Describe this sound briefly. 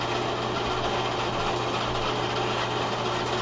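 Steady mechanical running noise with a low hum from an 8mm film projector, unchanging throughout.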